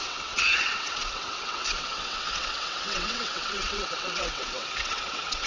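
Small river running steadily over a gravel riffle, heard as an even rushing, with a few crunching footsteps on loose river gravel, the sharpest about half a second in.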